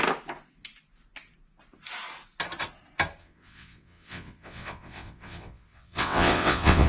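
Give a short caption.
Metal clinks and knocks as an aftermarket slip-on exhaust muffler and its metal heat shield cover are handled on a workbench.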